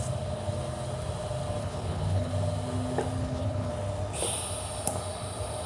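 TIG welding arc on stainless steel, run on DC at about 52 amps with argon shielding, tacking a star piece into a header collector: a faint steady hum and hiss. A short louder hiss comes about four seconds in.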